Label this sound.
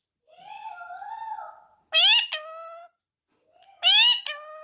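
parakeet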